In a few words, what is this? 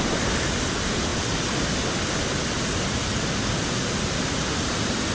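river rapids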